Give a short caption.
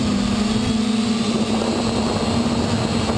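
V-tail quadcopter's electric motors and propellers whining steadily, heard from the craft's own camera, the pitch dipping and rising slightly with throttle.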